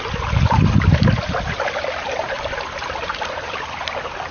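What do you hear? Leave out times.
Water trickling steadily in a small rice-field channel, with gusts of wind buffeting the microphone now and then.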